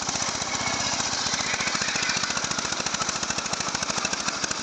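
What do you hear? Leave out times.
Large circular saw blade ripping lengthwise through a mahogany log, making a loud, continuous cutting noise that shifts in tone a few times as the cut goes on.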